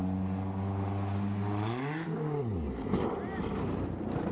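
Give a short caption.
1992 Toyota Corolla's four-cylinder engine under hard throttle on the run-up to a jump.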